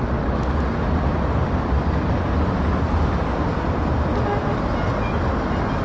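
Diesel engines of a slow-moving line of heavy trucks, led by a Scania tractor unit, running at low speed: a steady low rumble.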